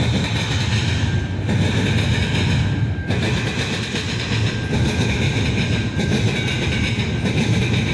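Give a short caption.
Double-stack container freight cars rolling past at close range: a steady rumble of steel wheels on rail.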